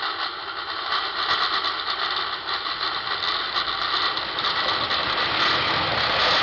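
Taiwan Railways DR1000 diesel railcar passing close by, its underfloor diesel engine running under dense wheel-on-rail noise with many sharp clicks. It grows louder as the cars come alongside.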